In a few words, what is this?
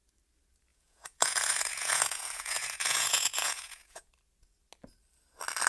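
sand crunching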